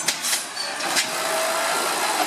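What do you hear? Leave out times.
Amrep automated side-loader garbage truck on a Peterbilt chassis, its CNG engine running as it moves along the curb.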